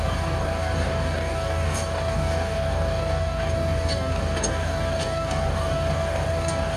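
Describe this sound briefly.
Tractor diesel engine idling steadily close by.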